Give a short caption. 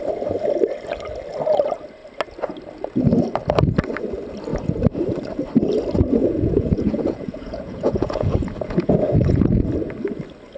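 Muffled underwater sound picked up by a submerged camera: water gurgling and sloshing around the camera body, rising and falling as it moves, with a few sharp knocks and clicks scattered through.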